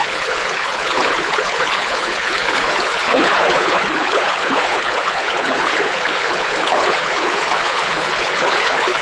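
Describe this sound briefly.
River water flowing and rippling close to the microphone.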